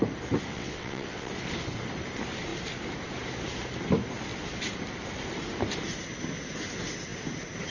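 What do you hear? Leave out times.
XIESHUN XS-1450 folder gluer running: a steady mechanical clatter with scattered sharp knocks.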